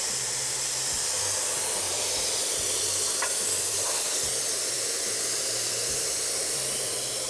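Steady rushing hiss of blowing air over a low motor hum, with one light knock about three seconds in.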